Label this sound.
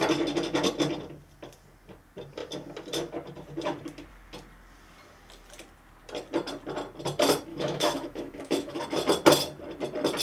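ratchet wrench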